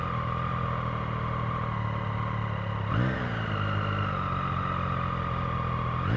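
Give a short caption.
Triumph Street Triple 765 RS inline three-cylinder engine idling at a standstill, with a handful of short throttle blips.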